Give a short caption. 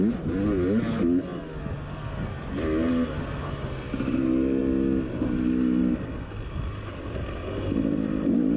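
Dirt bike engine revving up and down as the throttle is opened and shut again and again.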